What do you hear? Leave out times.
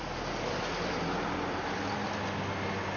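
A road vehicle's engine drawing near, with a low, steady hum.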